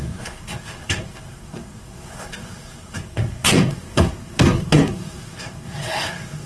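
Footsteps on a plywood subfloor sheet laid over joists and not yet nailed down: a few light taps, then four heavy hollow thumps in quick succession about three and a half seconds in, followed by a short scrape.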